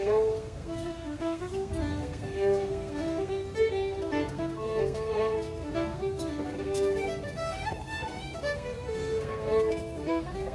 High St, Skipton, UK - Busking